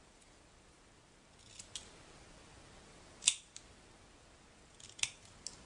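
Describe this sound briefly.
Scissors snipping a small strip of manila envelope paper, cutting fishtail banner ends.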